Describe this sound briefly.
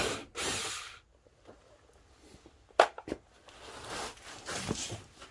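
Hands and tools working at a van's plastic front grille.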